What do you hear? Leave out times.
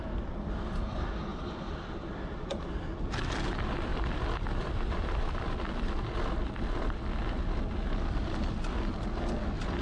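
Wind buffeting the microphone with road and traffic noise during a bicycle ride, with small rattles throughout.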